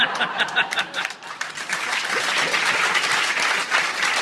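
Audience applauding steadily, many hands clapping in a large room.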